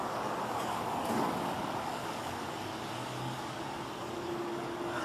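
Street traffic: cars and small motorcycles passing and running, a steady hum of engines and tyres, with a brief sharp sound near the end.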